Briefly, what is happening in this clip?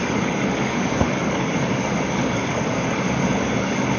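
Steady rush of flowing stream water.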